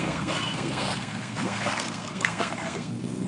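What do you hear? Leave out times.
Water rushing and splashing along the hull of a boat under way, over a steady low hum. A few faint, high, thin whistling glides come and go.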